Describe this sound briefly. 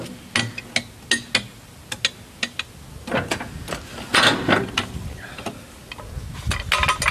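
Scattered knocks, clicks and clatter of sawn wooden boards being handled on a sawmill bed, with a few short hissing sweeps.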